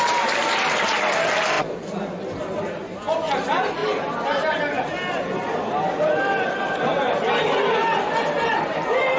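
Several voices talking and calling out at once, the words unclear. The sound breaks off abruptly about one and a half seconds in at an edit, after which the voices are quieter.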